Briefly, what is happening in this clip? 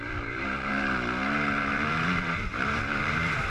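Motocross bike engine revving up and down as the rider races the dirt track, heard from a helmet-mounted camera over steady wind noise. The sound cuts out sharply for a moment several times.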